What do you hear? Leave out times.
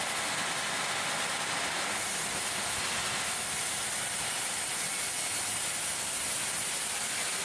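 Large band sawmill running, its blade sawing through a big teak log with a steady, high, hiss-like noise.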